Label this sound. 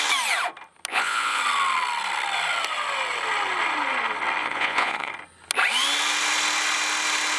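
circular saw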